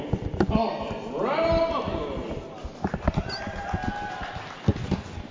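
A distant voice in the rink, over a steady background, with scattered sharp knocks and clacks.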